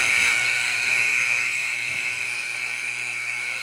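Gym scoreboard buzzer sounding the end of the game as the clock runs out: one long, loud electric buzz that starts suddenly and cuts off after about four seconds.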